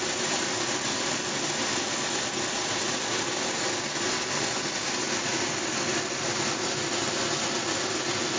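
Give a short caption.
Optical colour sorter running steadily while it sorts gum arabic granules: a continuous machine hum with a constant hiss over it, unchanging throughout.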